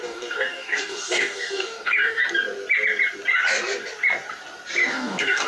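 Cockatiels chirping: a run of short, quick chirps, with a sharper, louder call about three and a half seconds in.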